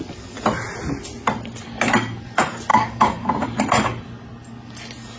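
A run of sharp metallic clinks and knocks, about ten, from hand tools working the steel track tensioner and idler wheel of a mini track loader, bunched between about a half and three and a half seconds in.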